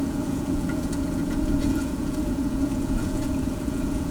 found object: rusty bucket in little streamlet. microphones placed inside...
4 November, 16:17